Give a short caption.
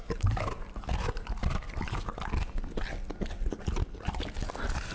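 A large dog chewing raw meat and bone right at the microphone: a steady, rapid run of wet crunches, clicks and smacks as it bites and gnaws.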